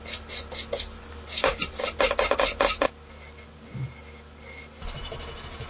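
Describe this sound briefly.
A brush scrubbing the wet, rusty perforated steel barrel shroud of a PPS submachine gun in runs of quick back-and-forth strokes, scouring off loosened rust.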